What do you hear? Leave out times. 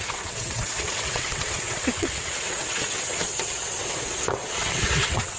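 Mountain bike tyres rolling over a dirt-and-gravel pump track, with scattered clicks and a few short gritty scrapes as riders pass.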